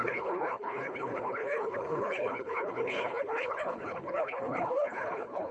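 A pack of spotted hyenas giggling all at once, many short high chattering calls overlapping without a break, the excited giggling of hyenas mobbing a lion.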